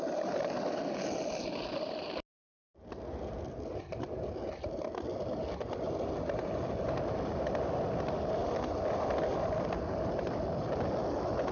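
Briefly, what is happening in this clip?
Skateboard wheels rolling fast over pavement.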